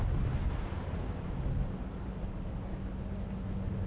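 Tour boat's engine running with a steady low hum, over rushing water and wind on the microphone.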